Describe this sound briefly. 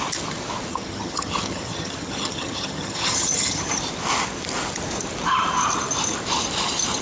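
A dog yipping and whining in clusters of short calls.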